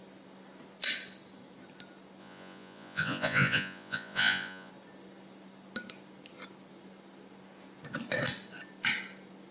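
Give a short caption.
A spoon clinking against a glass bowl and a tall glass as tapioca pearls are scooped and dropped into milk tea.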